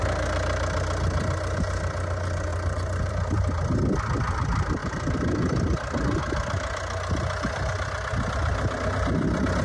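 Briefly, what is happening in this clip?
1965 Ford 5000 tractor engine running steadily at low speed while the tractor is driven slowly.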